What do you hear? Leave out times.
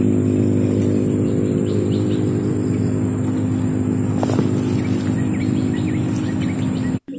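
Swamp-edge nature ambience: a steady, high-pitched insect buzz with a few bird chirps over a low steady hum.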